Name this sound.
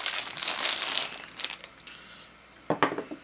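plastic bag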